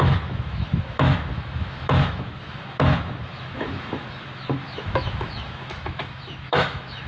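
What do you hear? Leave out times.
Wooden mallet striking the wooden gunwale of a plywood fishing boat.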